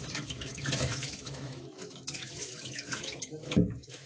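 Water poured from a plastic bucket splashing into a shallow tub, loudest at the start and dying away into gentle sloshing and drips, with one more brief splash near the end.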